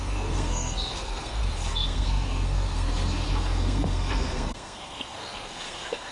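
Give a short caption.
Open-air ambience.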